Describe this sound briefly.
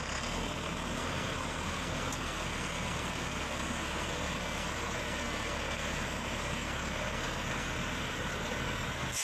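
Diesel engine of a 2005 Ford F-650 dump truck idling steadily.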